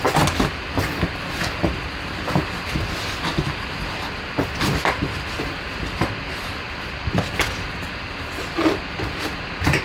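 Hands handling an autographed jersey in a cardboard shipping box, with its paper backing and a paper certificate: scattered soft rustles, scrapes and light taps, with a louder rustle near the end.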